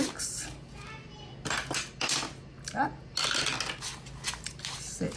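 A die clattering down through a small dice tower: clusters of sharp clicks about one and a half and three seconds in, mixed with the light handling of paper dollar bills.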